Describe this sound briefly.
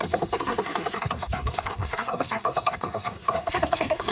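Plastic fishing-line spool spinning fast on its stick axle as a hooked fish pulls line off it.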